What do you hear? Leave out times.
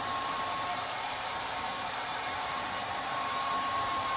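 Handheld hair dryer running steadily, blowing hot air onto long wet hair after a shower; its even rush of air carries a steady whine.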